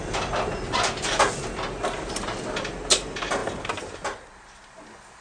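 Road and engine rumble heard inside a moving car, with rattles and knocks, dropping away suddenly about four seconds in to a quiet background.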